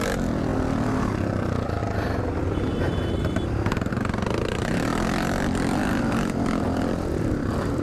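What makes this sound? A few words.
motorcycle engine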